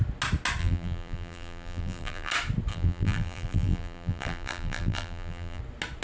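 Sharp clicks and taps from hands handling a hard plastic high-heel-shaped toy case, over a low rumble of handling. The loudest click comes a little before halfway, and a quick run of four clicks comes near the end.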